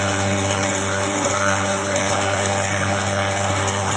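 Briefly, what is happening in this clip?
Huron LU8 CNC bedmill's spindle and drives running while its cutter mills along a metal bar: a steady machine hum with several held tones.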